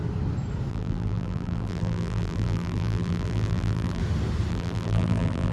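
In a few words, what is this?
traffic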